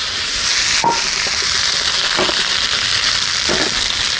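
Noodles and vegetables sizzling in a wok over a high-powered wok burner, a steady frying hiss. A sharp metal clink about a second in and a couple of softer knocks later.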